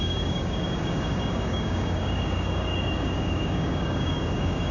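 Steady engine-room machinery noise from a tanker's running cargo pump turbines: a constant low hum with two thin, steady high whines over it.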